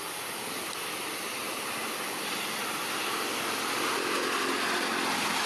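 Steady rushing outdoor background noise that grows a little louder about four seconds in, with a faint tiny tick near the start.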